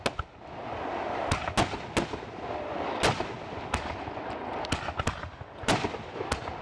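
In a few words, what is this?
fireworks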